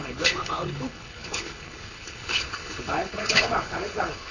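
Metal spatula stirring meat frying in a black pot over a wood fire, scraping and knocking against the pot about once a second, with the meat sizzling.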